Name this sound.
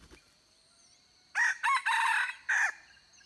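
rooster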